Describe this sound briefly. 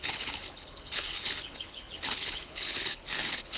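Bow drill being worked to raise an ember by friction: a wooden spindle turned back and forth in a wooden fireboard, rubbing with each push and pull of the bow.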